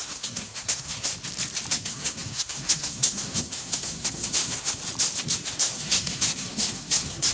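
Running footsteps crunching fast on a shingle beach, pebbles grinding and clattering underfoot several times a second, over a low rumble.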